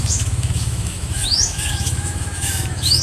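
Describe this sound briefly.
Coconut palm leaflets rustling and crackling as they are handled, with short repeated knife scrapes as the leaf blade is stripped from the midribs to make broom sticks.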